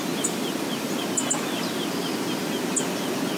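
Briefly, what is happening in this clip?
Steady rush of flowing river water.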